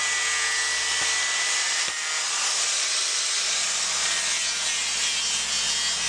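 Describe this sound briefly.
Angle grinder running steadily with its disc grinding into monkeypod wood, a continuous loud grinding whine.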